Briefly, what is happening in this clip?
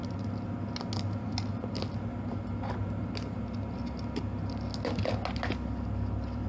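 Small plastic clicks and taps as jumper wires and parts are pulled from a solderless breadboard and handled.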